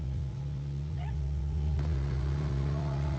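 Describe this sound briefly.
Motorboat engine running steadily, a low, even hum.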